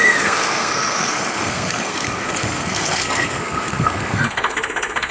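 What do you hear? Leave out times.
A small motor running steadily with a rapid mechanical rattle and a thin steady whine.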